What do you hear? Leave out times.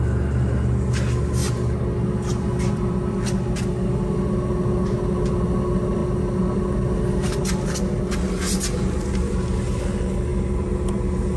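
Hydronic heating system running: a steady low hum from the gas boiler firing at about 10% of its capacity together with its circulator pump.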